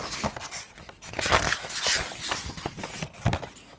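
Paper pages of a paperback colouring book being turned and handled, rustling in several short swishes.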